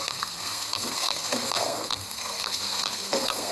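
Raw mutton pieces frying in hot oil with a steady sizzle, stirred with a wooden spatula that knocks against the pan about twice a second.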